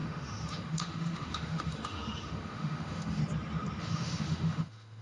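A spatula stirring a thick rabdi and custard-apple pulp mixture in a stainless steel bowl: soft scraping and squishing with a sharp tap against the bowl about a second in, over a steady low hum that stops shortly before the end.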